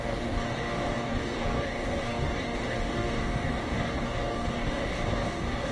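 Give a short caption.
Steady engine hum: several unchanging tones over a low rumble, with no rise or fall in pitch.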